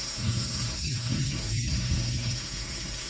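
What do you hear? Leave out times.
Battery-powered ignition coil tester buzzing steadily as it fires rapid sparks across a spark plug.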